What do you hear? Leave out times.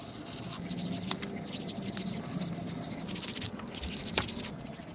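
Brush scrubbing a wet coat onto a rough concrete slab.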